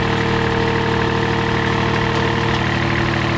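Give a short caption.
Toro Greensmaster 3250-D greens mower's diesel engine running steadily at low throttle.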